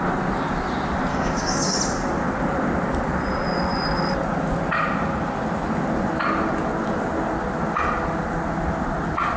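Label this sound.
turkey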